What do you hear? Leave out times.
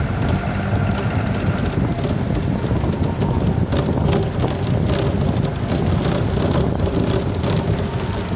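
Vehicle driving along a rough gravel mountain road: a steady low rumble of engine and tyres on stones.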